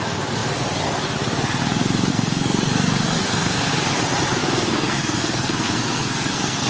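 A motor engine running steadily, growing louder for a second or two about one and a half seconds in.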